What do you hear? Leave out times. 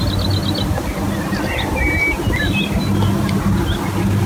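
Steady low drone of distant diesel engines from NI Railways Class 3000 diesel multiple units working hard under acceleration.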